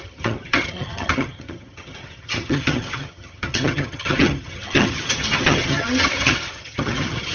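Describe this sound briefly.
Irregular knocks, clunks and rustles of frozen food packages and plastic freezer bins being handled and moved around in a side-by-side freezer.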